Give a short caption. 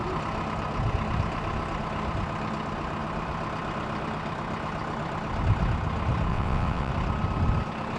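Compact tractor's diesel engine running steadily under load as it drags a 6,000-pound boiler on wooden skids by chains.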